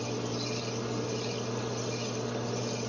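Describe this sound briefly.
Sunnen honing machine running with a steady motor hum while a 1979 Suzuki TS125 cylinder bore is stroked back and forth over the spinning hone stones, making a rhythmic gritty rasp.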